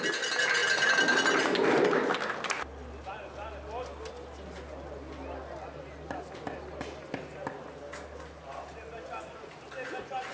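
Crowd applauding for about three seconds, cut off abruptly. It gives way to quieter football-pitch ambience: distant players' shouts, a steady low hum and a few faint knocks.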